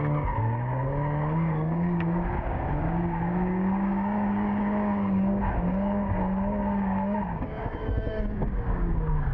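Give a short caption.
Supercharged Mk1 Mazda MX-5's four-cylinder engine revving up and down over and over as the car drifts, repeatedly held at the top of its revs. Tyres squeal and skid underneath. Heard from inside the cabin.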